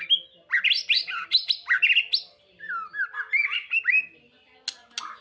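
White-rumped shama (murai batu) singing: fast runs of sharp, downward-sweeping notes, then a lower, slurred warbling phrase about three seconds in, and a few sharp clicking notes near the end.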